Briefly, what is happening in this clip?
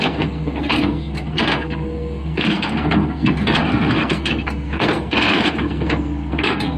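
Tata Hitachi 220 LC excavator's diesel engine running steadily as the bucket digs into and scrapes the sandy pit sides.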